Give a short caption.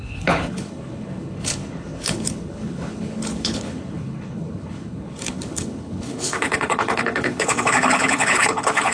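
A small brush scratching and dabbing as clear finish is brushed onto a wooden hammer handle. A few light taps come first.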